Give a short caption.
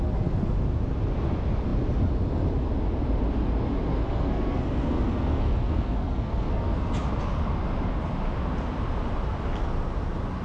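A car driving through city streets: steady low road and engine rumble with tyre noise.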